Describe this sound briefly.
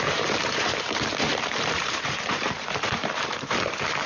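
Plastic wrapping of a Hershey's milk chocolate bag crinkling as a hand rummages in it for a wrapped chocolate, a continuous run of small crackles and clicks.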